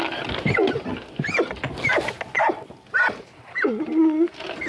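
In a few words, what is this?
puppy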